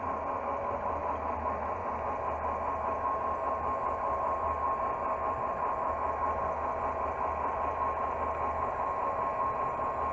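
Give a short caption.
Model railway freight train running steadily along the track, heard from on board: a constant mechanical hum with a steady high whine.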